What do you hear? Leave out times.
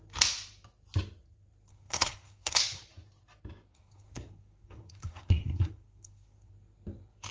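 A kitchen knife cutting the spiny fins off a sea bream on a cutting board.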